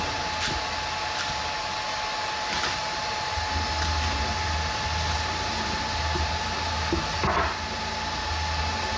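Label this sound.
blower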